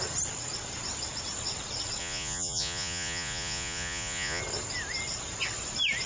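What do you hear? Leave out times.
Rural ambience: a steady high-pitched insect drone.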